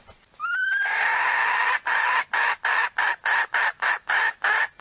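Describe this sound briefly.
Wild chicken calls played as a hunting lure.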